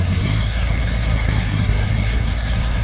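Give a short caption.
Heavy earthmoving machine's diesel engine running steadily.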